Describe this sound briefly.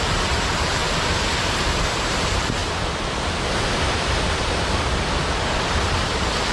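Steady rushing of a mountain stream and waterfall, an even wash of water noise.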